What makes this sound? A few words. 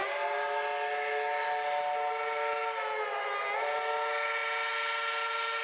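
steam whistle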